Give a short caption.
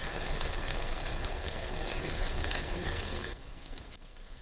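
Tri-tip beef steak sizzling on a wire grate over hot charcoal, a steady hiss with a few light ticks.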